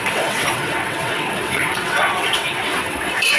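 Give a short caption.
A metal slotted spoon moving through rice in a metal pot of biryani.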